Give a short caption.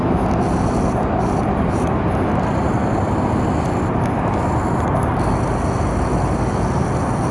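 Small fishing boat's engine running steadily as it motors past, under a constant rush of outdoor noise.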